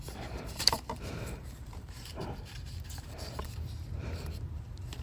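Hands handling a webcam and its cardboard box: faint rubbing and rustling, with one sharp click a little under a second in.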